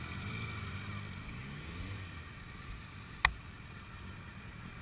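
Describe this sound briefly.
Motorcycle riding noise.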